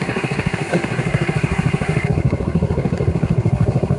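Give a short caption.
A small boat's engine running steadily under way, a continuous mid-pitched drone with a fast even pulse.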